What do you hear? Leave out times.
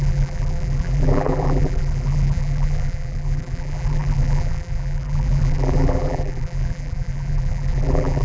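Steady cabin drone of the Beechcraft Baron G58's twin piston engines and propellers in flight, with three short rushes of noise over it.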